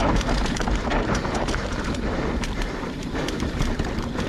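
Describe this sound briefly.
Mountain bike descending rough singletrack: tyres crunching over dirt and roots, with frequent sharp rattles and knocks from the bike over the bumps and a steady low rumble.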